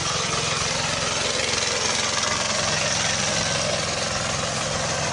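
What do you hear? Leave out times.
Pagong (turtle tiller) hand tractor's 12-horsepower high-speed diesel engine running steadily under load as the tiller works through deep paddy mud.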